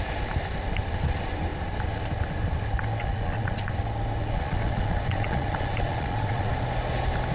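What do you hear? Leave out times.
Outboard motor of a coaching inflatable running steadily, with wind and water rushing past the boat and a few faint ticks of spray.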